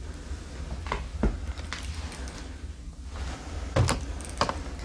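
A few scattered sharp knocks and clicks over a low steady rumble. The loudest knock comes just under four seconds in.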